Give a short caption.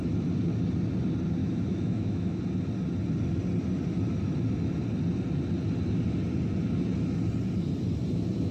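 Jet airliner's engines and airflow heard from inside the passenger cabin during the climb after takeoff: a steady, loud rumble with faint steady higher tones over it.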